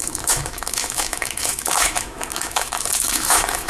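Gold foil trading-card pack wrapper crinkling in irregular crackles as it is handled and torn open, with a few sharper crackles scattered through.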